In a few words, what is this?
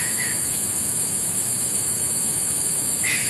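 insects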